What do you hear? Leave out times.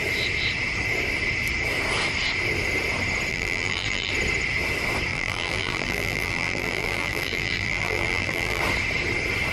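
Steady, unbroken high chirring of a night insect chorus.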